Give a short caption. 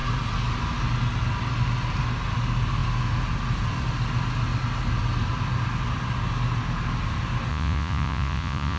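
HO scale model trains running on the layout.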